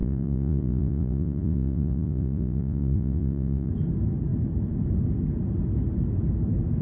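Steady in-cabin drone of an Airbus A330-300 in flight after takeoff: the Rolls-Royce Trent 700 engines and airflow make a deep, even rumble with no change in pitch.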